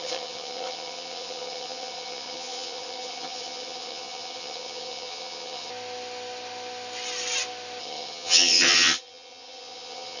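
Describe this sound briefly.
Cordless drill-driver driving screws into a 2x4 wooden frame.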